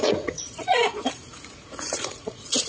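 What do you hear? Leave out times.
Dried corn kernels shelled off the cob by hand, clicking and pattering into a woven bamboo basket in many small ticks.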